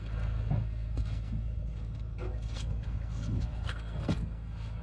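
Boat engine running steadily at low revs, with scattered knocks and thuds from handling on deck, the loudest about four seconds in.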